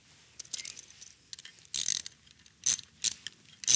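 A few short metallic clicks and rasps, spaced irregularly, from propeller nylock nuts being tightened onto a quadcopter's motor shafts with a tool.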